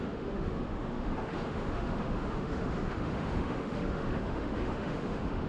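Wind buffeting the microphone over the wash of sea surf, a dense, steady rush with no pauses.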